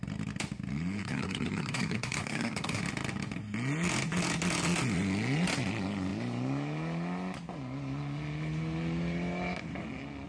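Mitsubishi Lancer Evo IX rally car's turbocharged four-cylinder engine held at high revs on the start line with many sharp pops, blipped up and down, then launching away: the revs climb, drop at a gear change about seven and a half seconds in, climb again and fade as the car drives off.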